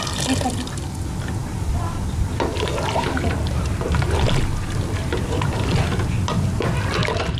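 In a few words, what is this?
pouring water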